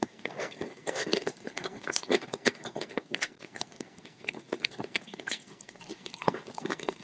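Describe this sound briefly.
Close-miked mouth sounds of eating a thick, creamy paste and a crumbly chunk dipped in it: wet, sticky clicks and smacks with biting and chewing, many small sharp clicks coming irregularly throughout.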